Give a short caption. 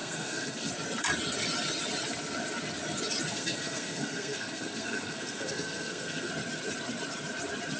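Raw chicken pieces dropped into hot oil in a wok, with a loud burst of sizzling as they land that settles into a steady sizzle.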